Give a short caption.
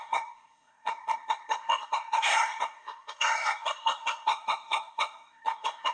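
Chickens clucking.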